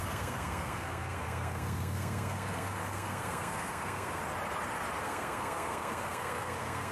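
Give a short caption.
Steady road traffic from car lanes alongside, with a low rumble throughout.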